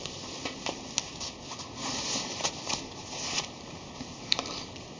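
Fabric rustling and sliding as a necktie knot is cinched up to the shirt collar and the collar is adjusted by hand, in clusters of short rustles over a steady hiss. Two small sharp clicks, one about a second in and another near the end.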